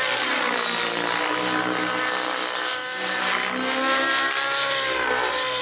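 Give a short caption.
Next-D Rave ENV 90 radio-controlled helicopter's 90-size nitro engine running in aerobatic flight, its note rising and falling continuously through the manoeuvres.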